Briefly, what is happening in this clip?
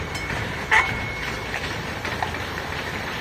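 Masala frying in oil in a metal kadai, sizzling steadily while a spatula stirs it, with a few sharp scrapes of the spatula against the pan.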